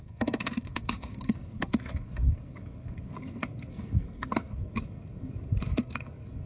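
Light, irregular clicks and taps from fishing handlines and gear being handled on a wooden raft: a quick run of clicks in the first second, then single ones every half second or so, with a dull low knock about two and a half seconds in.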